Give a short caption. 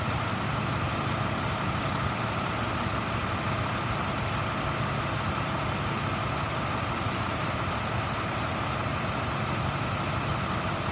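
Diesel engine of a 2008 International WorkStar vacuum truck running steadily while its Vac-Con boom is worked, with a steady whine above the engine's low drone.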